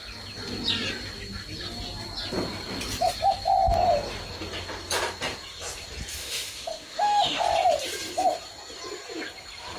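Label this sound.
pigeon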